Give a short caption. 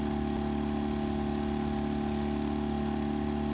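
Mercury 15 hp outboard motor running hard under load, a steady mechanical drone.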